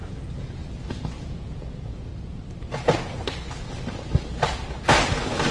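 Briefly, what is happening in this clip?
Thunderstorm sound: rain with several sharp cracks of thunder.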